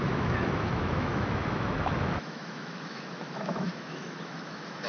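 Steady low rumble on the microphone that cuts off suddenly a little over two seconds in. After it, quieter open-air sound with a few light clicks near the end.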